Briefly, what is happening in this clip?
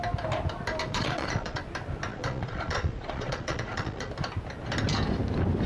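Scythe Mugen 5 cooler's mounting screw and long-shafted screwdriver working against the metal mounting bracket: a run of faint, irregular small clicks and scrapes as the screw is fished into its hole and started.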